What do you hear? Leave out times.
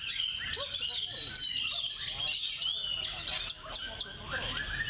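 White-rumped shamas singing in a songbird contest, several caged birds at once: a dense, unbroken run of rapid whistled and chattering phrases with many sharp clicking notes.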